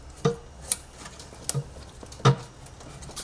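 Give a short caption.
Irregular clicks and light knocks of metal and rubber parts being handled as a throttle body is pushed into a charge-pipe coupler, over a low steady hum.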